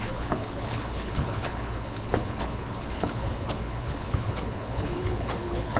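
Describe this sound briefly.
Kitchen knife slicing raw stingray on a plastic cutting board.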